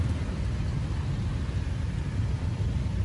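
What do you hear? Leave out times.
Street ambience: a steady low rumble of road traffic.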